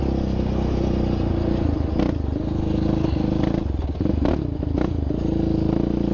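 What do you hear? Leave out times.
Yamaha Raptor 700R quad's single-cylinder four-stroke engine with an aftermarket exhaust, heard on board while riding, its pitch rising and falling several times as the throttle is opened and eased off.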